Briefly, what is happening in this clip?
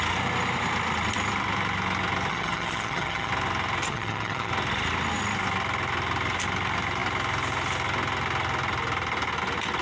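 Sonalika tractor's diesel engine running steadily while it drives the hydraulic tipper that lifts the loaded trolley bed to dump soil, with a few short sharp knocks along the way.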